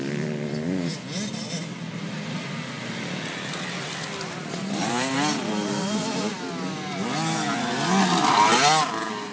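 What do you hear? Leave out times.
Motocross dirt bike engines on the track, revving up and down with each throttle change so the pitch keeps rising and falling.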